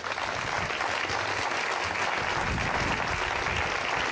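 Crowd applauding: the clapping thickens during the first second into dense, even applause that holds steady.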